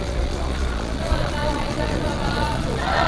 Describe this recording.
In the corner of the road, Protest march, Traffic Sound